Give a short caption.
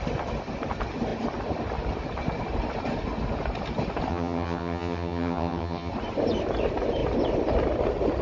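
Indian Railways express train running at speed, heard from aboard the moving coach: a steady rumble of steel wheels on rail with irregular sharp clanks and clatter.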